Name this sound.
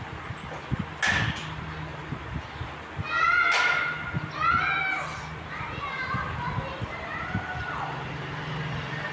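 voice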